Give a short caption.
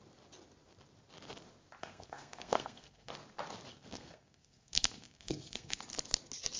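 A foil Magic: The Gathering collector booster pack being handled and torn open, the wrapper crinkling.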